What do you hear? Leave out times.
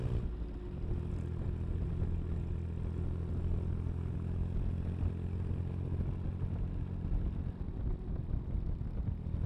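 Diesel motorcycle engine running steadily under way, heard from the rider's seat.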